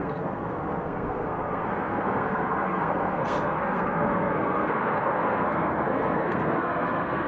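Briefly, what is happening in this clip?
Boeing 777-300ER's GE90 jet engines at takeoff power, a deep rumble with wind on the microphone.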